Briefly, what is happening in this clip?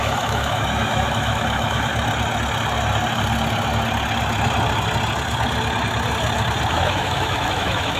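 Tractor diesel engines running under heavy load as a loaded sugarcane trolley is pushed and pulled.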